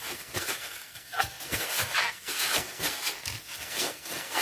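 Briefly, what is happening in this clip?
Paper towel rustling and crinkling as it is rubbed over a spinning reel's spool and body, wiping off excess lubricant spray. The rubbing comes in uneven strokes with many small crackles.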